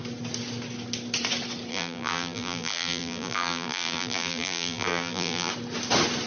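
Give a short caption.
Plastic and foam packaging being pulled and crinkled off a metal bar stool frame, with irregular clicks and light knocks as the metal parts are handled. A faint steady hum runs underneath.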